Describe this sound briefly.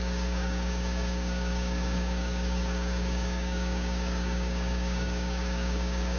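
Steady electrical mains hum over a faint hiss, otherwise near silence.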